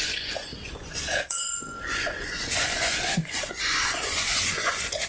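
A single ringing clink of tableware about a second in, amid soft handling noise.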